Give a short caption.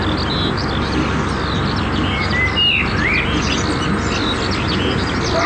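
Birdsong from several small birds, many short chirps and whistles, over the low steady hum of the narrowboat's engine.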